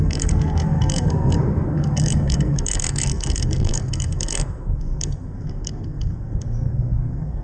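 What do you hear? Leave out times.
Car driving on a highway, heard from inside: steady low engine and tyre rumble.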